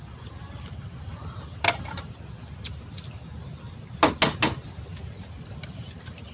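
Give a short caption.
Balut eggshells being tapped and peeled.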